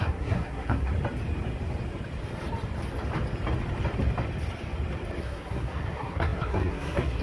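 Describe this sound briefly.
Freight train of hooded hopper wagons passing close by: a steady low rumble from the wheels with irregular clicks and clacks as they run over the rail joints.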